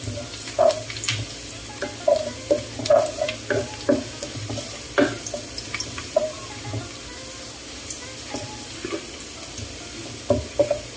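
Wooden spatula scraping and knocking against a nonstick wok while sliced garlic is stirred, with a faint sizzle of the garlic frying in oil over low heat. The knocks come thick in the first half, thin out, and come in a short cluster near the end.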